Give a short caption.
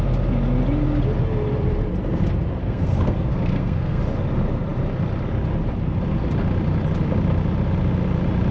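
Semi truck's diesel engine running at low speed, heard from inside the cab as the truck rolls slowly up to a fuel pump.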